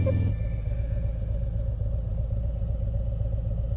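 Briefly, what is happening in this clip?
Harley-Davidson Road Glide's V-twin engine running steadily at low revs, with no revving.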